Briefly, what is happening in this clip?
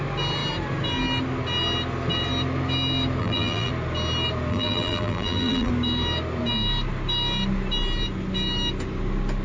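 JCB backhoe loader's diesel engine working under changing load.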